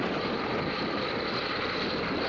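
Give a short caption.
Steady engine noise from a tugboat working alongside a large container ship, with wind on the microphone.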